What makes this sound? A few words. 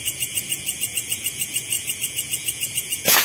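insect, gunshot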